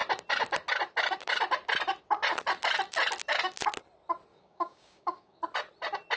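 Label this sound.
chukar partridge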